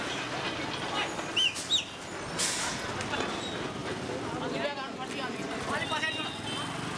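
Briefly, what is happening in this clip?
Busy street noise: many people talking over running traffic.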